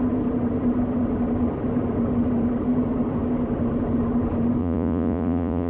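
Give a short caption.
Running noise of a class 471 electric multiple unit.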